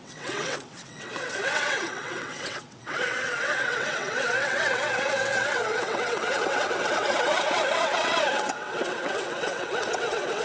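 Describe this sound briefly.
Electric motor and geared drivetrain of a radio-controlled scale rock crawler whining as it climbs over rocks, the pitch wavering up and down.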